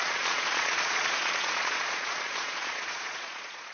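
Applause, an even clapping hiss that fades out steadily toward the end.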